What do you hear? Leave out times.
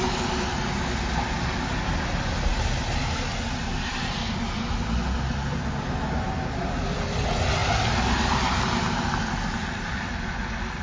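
Road traffic on a wet street: cars passing one after another, their tyres hissing on the wet asphalt over a low rumble of engines.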